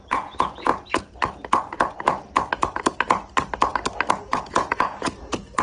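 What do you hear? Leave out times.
Wooden pestle pounding garlic and ginger in a carved wooden mortar.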